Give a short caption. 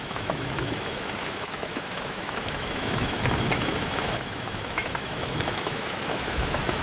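Meat sizzling as it fries in a small metal pot over a wood fire: a steady hiss full of small pops and crackles.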